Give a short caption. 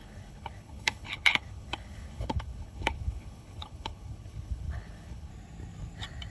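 Irregular metal clicks and scrapes of a steel tool working a snap ring onto the shaft of a centrifugal clutch, a few of them sharper and louder.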